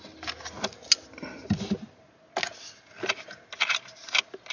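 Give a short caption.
Light, irregular metal clicks, taps and scrapes of a hand wrench and a lead-acid battery's terminal clamp being loosened and worked off the post, as the battery is disconnected.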